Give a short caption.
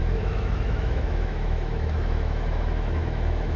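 Superbike engine running steadily at low speed, a continuous low rumble while creeping through congested traffic.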